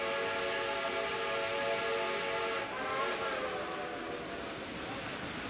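Geared steam locomotive's whistle blowing a long, steady chord that wavers and cuts off about two and a half seconds in. After it, steam hissing and the noise of the running train.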